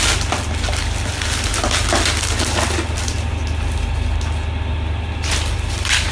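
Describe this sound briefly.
Clear plastic packaging bags crinkling and rustling as they are handled, in irregular short bouts with a few sharp taps.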